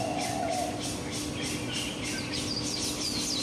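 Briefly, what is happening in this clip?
Morning birdsong.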